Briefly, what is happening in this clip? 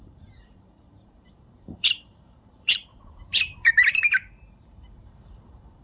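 White-eared bulbul singing.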